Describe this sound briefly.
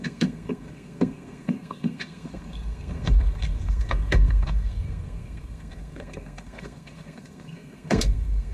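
Scattered clicks and snaps of the plastic door-handle trim on a Nissan Pathfinder door panel being pried loose with a screwdriver.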